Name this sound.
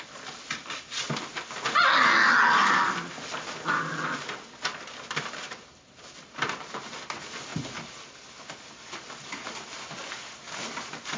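puppies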